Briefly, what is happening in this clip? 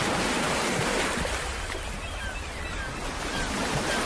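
Ocean surf washing in over a rocky shoreline.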